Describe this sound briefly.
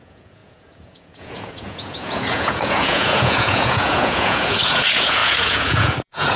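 Plastic toy dump truck and tractor dragged by a string over loose gravel: uneven crunching and scraping of wheels and stones.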